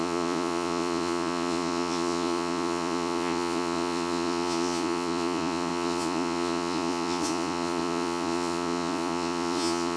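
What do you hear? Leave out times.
Film projector running steadily: a continuous mechanical whir and hum from its motor and film transport, with no change in pace.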